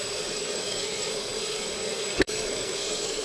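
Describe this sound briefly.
Underwater sea ambience picked up by a camera underwater: a steady watery hiss with scattered clicks and crackles.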